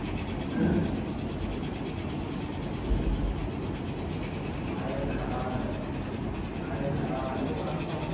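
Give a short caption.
Crayon rubbing back and forth on paper as a drawing is coloured in, a steady scratchy rubbing.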